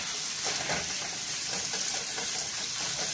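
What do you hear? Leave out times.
Shredded chicken sizzling in hot oil in a nonstick frying pan while a silicone spatula stirs and scrapes it around.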